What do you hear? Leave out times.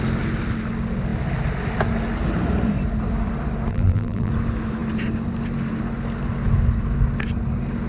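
Sea-Doo personal watercraft engine running steadily underway, a constant hum with a steady low tone. A few sharp clicks sound over it.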